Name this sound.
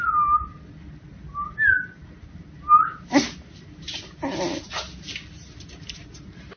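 water splashing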